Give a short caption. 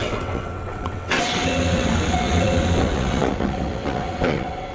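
Mizuma Railway 1000 series (ex-Tokyu 7000 series) electric train standing at a station with its equipment running.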